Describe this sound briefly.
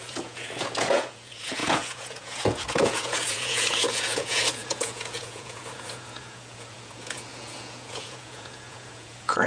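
Patterned cardstock being handled and cut on a sliding paper trimmer: irregular rustles, slides and clicks of paper and tools on a cutting mat, over a faint steady low hum.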